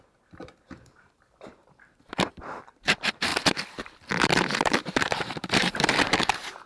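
Puppy chewing on an action camera right against its microphone: teeth crunching and clattering on the plastic housing. The crackling starts about two and a half seconds in, comes thick and loud, and dies down near the end.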